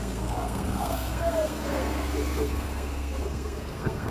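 A New York City transit bus's engine running close by, a steady low rumble that drops away near the end as the bus moves off, with street voices over it.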